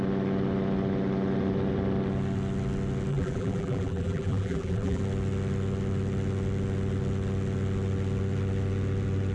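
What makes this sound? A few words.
paramotor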